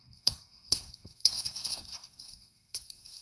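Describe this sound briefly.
Footsteps crunching in snow.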